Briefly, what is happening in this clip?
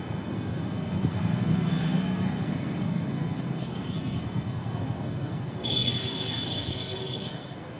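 Road traffic running steadily, with vehicle horns honking several times, in short and longer blasts.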